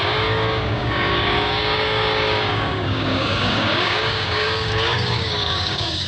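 Ford Mustang GT's Coyote V8 doing a burnout: the engine is held at high revs, rising and falling in pitch, over the hiss of spinning tyres. The tyre hiss cuts off suddenly near the end.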